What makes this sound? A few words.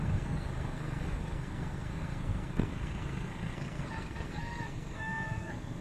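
rooster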